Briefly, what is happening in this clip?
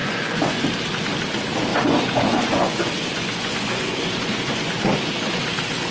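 N scale model freight train of hopper cars rolling past on the track: a steady light rattling hiss of small wheels on the rails, with a few short clicks.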